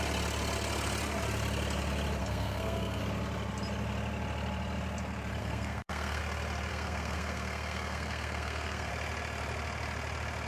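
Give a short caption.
Sonalika DI 60 RX tractor's diesel engine running steadily while it pulls a cultivator through field stubble. Its loudness changes abruptly a few times.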